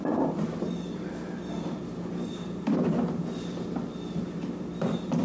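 Plastic tub being shifted and bumped against a wooden motor stand: a few short knocks and thuds, one near the start, one about two and a half seconds in and two close together near the end.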